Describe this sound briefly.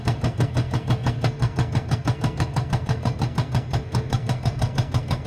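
Excavator-mounted hydraulic breaker hammering a concrete road surface.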